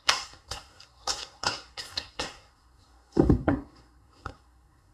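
Tarot cards being shuffled by hand: a quick run of about eight card slaps and riffles over roughly two seconds, then two heavier thumps a little after three seconds in and one light tap near the end.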